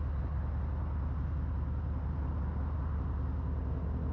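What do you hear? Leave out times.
Harley-Davidson motorcycle engine running steadily in traffic, a constant low-pitched sound with no revving or pauses.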